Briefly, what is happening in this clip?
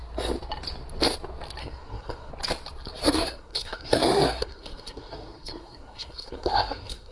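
A person slurping noodles and chewing, in short irregular bursts.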